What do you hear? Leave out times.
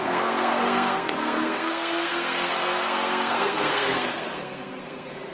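Ford Mustang doing a burnout: the engine is revved hard while the rear tyres spin and smoke.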